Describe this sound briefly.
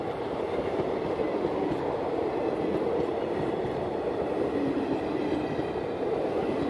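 Indian Railways passenger coaches rolling past at close range, their wheels running on the rails with a steady noise.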